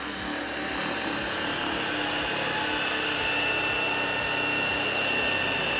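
Tineco S11 cordless stick vacuum's brushless motor running as it is pushed over a carpet rug, growing louder over the first two seconds as a high whine settles in. This is the vacuum's dirt sensor automatically stepping up suction on the carpet.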